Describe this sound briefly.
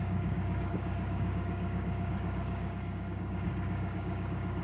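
Narrowboat's diesel engine running steadily while the boat cruises, an even low chug with a faint steady whine above it.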